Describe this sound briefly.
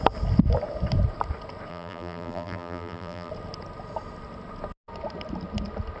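Underwater sound of scuba divers breathing through their regulators: irregular bursts of exhaled bubbles gurgling over a low rumble.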